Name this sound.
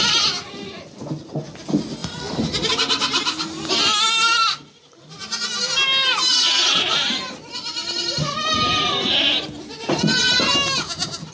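goat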